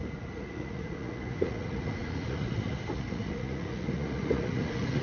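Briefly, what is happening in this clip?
A train approaching and passing, its running noise growing steadily louder to a peak with a steady whine over it and a few sharp wheel clicks.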